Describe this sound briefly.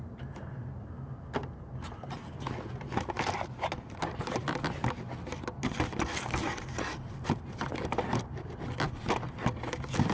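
Irregular clicks, knocks and scrapes of hands and tools working around an open spark plug well in a truck's engine bay, over a low steady hum.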